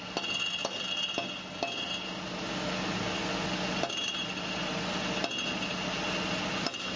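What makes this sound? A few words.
exhaust pipe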